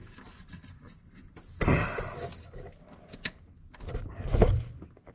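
Hands working at a plastic wiring-harness connector: scattered clicks and rubbing, with two louder rustling, scraping bursts about one and a half seconds in and near the end.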